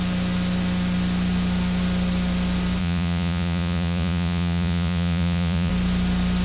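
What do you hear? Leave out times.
Steady electrical hum under a constant hiss, with nothing else: the noise floor of a transfer of a silent home movie.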